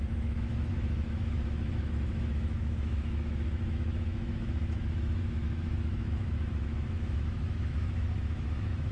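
Adventure motorcycle engines idling steadily, a constant low drone that holds one even pitch throughout.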